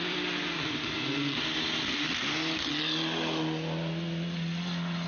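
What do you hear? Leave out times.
Rally car engine held at high revs through long slides, the revs dropping and climbing back a few times, with tyres squealing.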